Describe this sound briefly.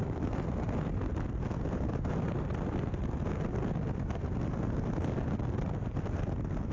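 Steady wind rush on the microphone over the low drone of a 2016 Indian Springfield motorcycle's V-twin engine, riding at a steady speed.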